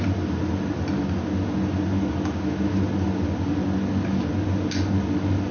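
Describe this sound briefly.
Metal ladle stirring curry in an open pressure cooker, scraping and clinking against the pot with about nine sharp metal clinks spread through, over a steady low hum.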